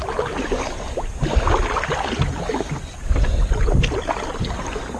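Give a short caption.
Kayak paddle strokes: the blades dipping and splashing in the water in uneven swells, with a few sharp knocks in between.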